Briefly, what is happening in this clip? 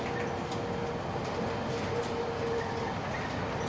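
Inside a Volvo 7000 city bus on the move: a steady hum of drivetrain and road noise, with a whine that comes and goes. A few short clatters sound through the cabin.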